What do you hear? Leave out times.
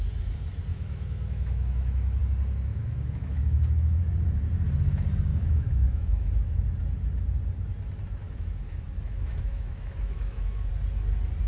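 Steady low rumble of a moving bus heard from inside, its engine and tyres droning, with a few brief rattles and knocks.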